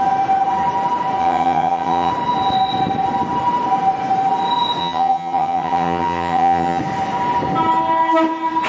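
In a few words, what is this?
ambulance siren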